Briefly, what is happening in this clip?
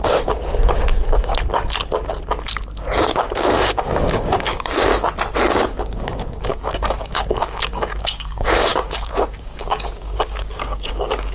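A person biting and chewing crispy fried food: repeated crunches.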